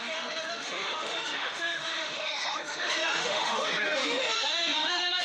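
Many voices talking over one another in a room, growing louder about two and a half seconds in.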